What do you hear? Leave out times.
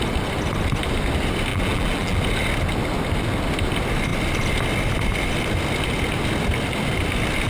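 Orange Five mountain bike riding fast down loose gravel singletrack: a steady rumble and rattle of tyres on gravel and the bike shaking over the rough surface, with a few sharp knocks from bumps.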